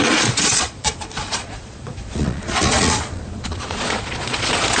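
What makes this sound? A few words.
packing material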